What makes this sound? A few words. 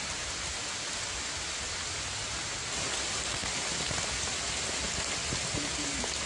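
ambient noise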